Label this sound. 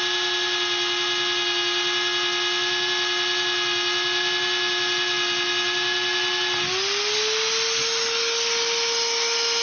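magnetic drill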